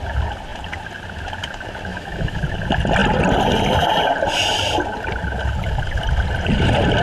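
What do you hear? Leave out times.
Scuba diver breathing through a regulator.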